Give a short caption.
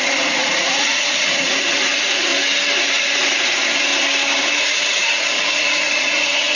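Hydraulic diamond chainsaw, its chain water-cooled, cutting into concrete: a steady, loud grinding with a high, even whine from the saw.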